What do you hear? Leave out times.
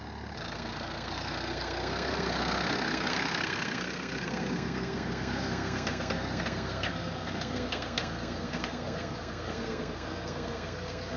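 Sonalika DI 47 RX tractor's diesel engine running steadily under load while it pulls a tined cultivator through soil.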